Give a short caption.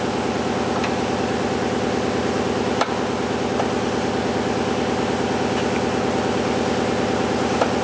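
A steady, pulsing mechanical drone like an idling engine, with a few faint short clicks over it.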